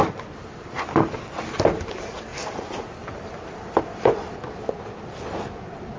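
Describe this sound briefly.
Fingers tapping and rubbing on a shrink-wrapped DVD box set as it is handled and turned over: irregular sharp clicks and light scrapes on the plastic-wrapped case.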